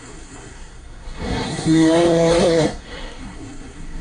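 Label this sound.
snoring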